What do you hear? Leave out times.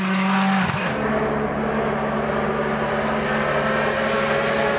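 WRC Rally1 hybrid rally cars (turbocharged 1.6-litre four-cylinders) driving hard through a stage one after another. Their engines rev up and drop back over and over through fast gear changes and downshifts.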